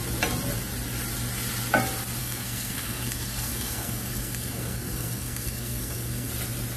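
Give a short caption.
Butter melting in a stainless steel pot and onions and peppers softening in a skillet, with a steady sizzle.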